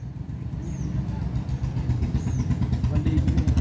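A motorcycle engine running close by, getting steadily louder, with a few short bird chirps.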